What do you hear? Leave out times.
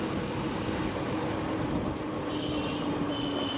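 Riding a motorbike through city traffic: steady road and wind noise with the engine note drifting up and down as it speeds up and slows. A few brief high-pitched sounds cut through.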